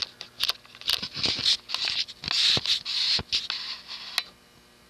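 Handling noise: a string of sharp clicks and short scratchy rustles, ending with a last click about four seconds in.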